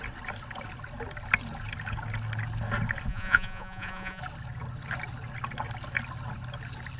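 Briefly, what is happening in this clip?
Double-bladed kayak paddle stroking the water beside a small plastic sit-on-top kayak, the blades splashing in and water trickling off them, with occasional sharp knocks.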